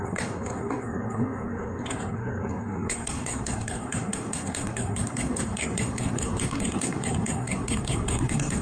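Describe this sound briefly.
Metal spoon stirring liquid batter in a ceramic bowl, clinking rapidly against the bowl. A couple of single taps come first.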